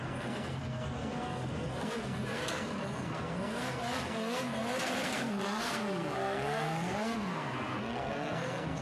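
Drift cars' engines revving hard, pitch swinging up and down over and over as the drivers work the throttle through the slides, with tyres squealing. Loud throughout.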